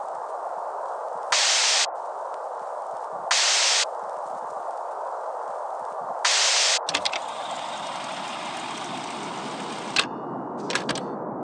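Scissors cutting the packing tape along a cardboard shipping box seam in three short rasping strokes, each about half a second and about two seconds apart. Then the cardboard flaps are pried open with rustling and a few sharp clicks, over a steady hiss.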